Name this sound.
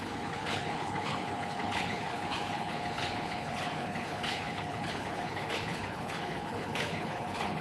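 machinery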